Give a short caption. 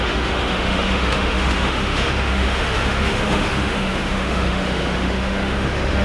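A 4x4's engine heard from inside the cab as it wades along a flooded track, a steady low drone.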